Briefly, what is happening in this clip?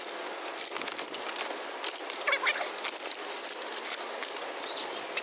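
Beach gear being loaded into a folding wagon: rustling bags and fabric with many light knocks and clatters of chair frames and other items.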